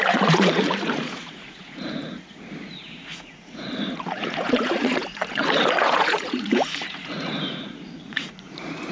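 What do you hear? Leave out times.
Kayak paddle strokes in water.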